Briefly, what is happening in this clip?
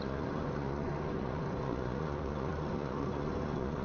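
MacLean underground rock bolter running steadily in gear with the park brake released, a constant even machine hum heard from the operator's cab.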